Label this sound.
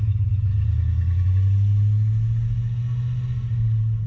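car engine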